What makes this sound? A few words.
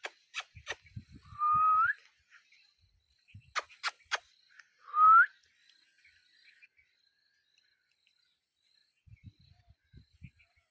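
parakeet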